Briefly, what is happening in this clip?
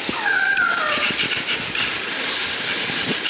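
Czechoslovakian wolfdog puppy, about three weeks old, whimpering faintly.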